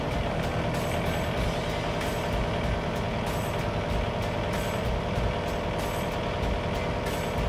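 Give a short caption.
Yanmar SV40 mini excavator's diesel engine running steadily with a steady whine over it while the new hydraulic thumb is cycled to push air out of its lines.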